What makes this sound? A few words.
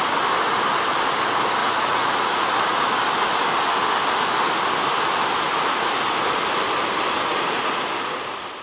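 creek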